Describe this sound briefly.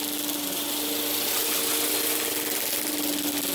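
Bissell CleanView upright bagless vacuum running over carpet, picking up small crunchy debris with a light crunch and a few sharp crackles.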